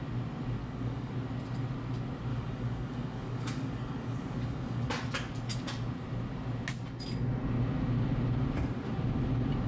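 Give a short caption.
A steady low electrical hum, with scattered clicks and knocks of hand tools against the metal auger shaft and housing of an ice machine.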